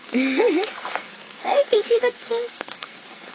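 Rain falling steadily onto pond water, a continuous hiss, with a voice speaking briefly twice over it.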